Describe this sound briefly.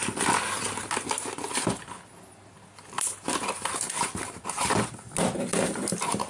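Packaging being handled: cardboard box and plastic tray rustling and knocking, with the clicks of small side cutters snipping the paper ties that hold an action figure in place.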